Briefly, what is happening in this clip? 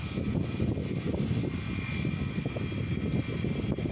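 Jet airliner's engines running on the runway: a steady high whine over a low rumble.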